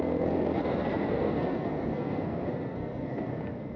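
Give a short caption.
Enduro dirt motorcycle engine heard from on board, revving and shifting as it rides a gravel track, its pitch stepping up and down.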